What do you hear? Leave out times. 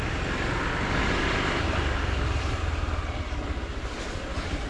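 Motorcycle engine running steadily as the bike is ridden at low speed, heard as a continuous low rumble.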